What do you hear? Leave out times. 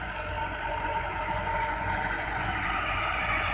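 Massey Ferguson 385 tractor's diesel engine running steadily under load as its rotavator churns through flooded, muddy ground. The sound grows steadily louder as the tractor draws nearer.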